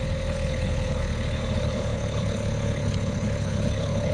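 Small outboard motor running steadily, pushing an inflatable dinghy, with its choke partly out to keep it from dying: the motor needs a tune-up.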